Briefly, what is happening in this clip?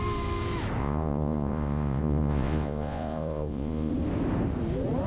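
FPV quadcopter's brushless motors whining with the throttle.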